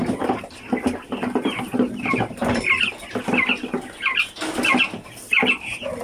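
A flock of white giant Japanese quail calling in many short, quick chirps. Sharp clicks and rattles come from the wire cage as a bird is put into it.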